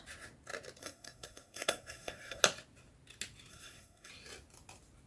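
Scissors snipping through cardstock while cutting roughly around a stamped sentiment: a run of short, irregular snips. The loudest come about two and nearly two and a half seconds in, and the snips grow fainter and sparser after that.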